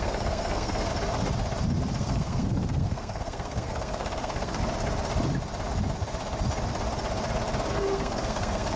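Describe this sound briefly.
Old Clark forklift's engine running steadily, with a few low swells as the operator works the controls to hold and position a strapped marble sculpture on the forks.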